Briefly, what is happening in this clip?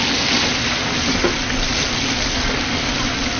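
Squid deep-frying in hot oil: a steady sizzling hiss with fine crackles, over a faint steady low hum.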